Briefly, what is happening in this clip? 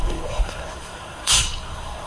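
Handling noises at a card-breaking table.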